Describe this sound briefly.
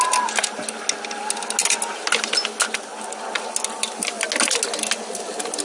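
Scattered clicks and light metallic clinks of hand tools, hose clamps and plastic wiring-harness connectors as hoses and the harness are worked off an engine.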